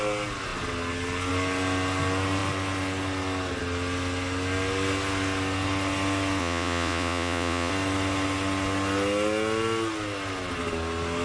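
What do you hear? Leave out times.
Single-cylinder two-stroke engine of a 1972 Polaris Colt 250 race snowmobile on test runs, its pitch climbing and dropping several times as the throttle is opened and eased off. At this stage it is running but, in the owner's words, it wasn't great, before the carburettor's pilot and main jets were retuned.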